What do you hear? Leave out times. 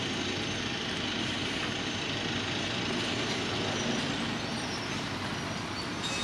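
Construction site ambience.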